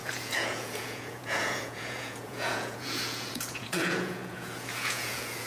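A man breathing hard in pain, with heavy ragged breaths and grunts about once a second, the loudest grunt about three and a half seconds in as he pushes himself up off the floor. A steady low hum runs underneath.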